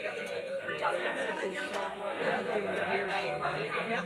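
People talking over one another: steady overlapping chatter.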